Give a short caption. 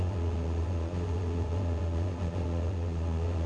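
Single-engine piston airplane's engine and propeller droning steadily in cruise, heard inside the cockpit.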